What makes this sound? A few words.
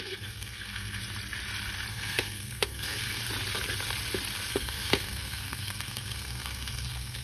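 frying food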